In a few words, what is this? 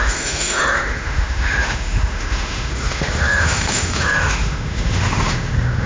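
bird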